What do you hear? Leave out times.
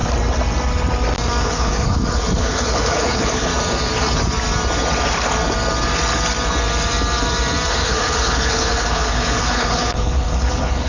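Skydio 2 quadcopter drone hovering overhead, its propellers giving a steady whine of several tones that waver slightly in pitch, with wind rumbling on the microphone.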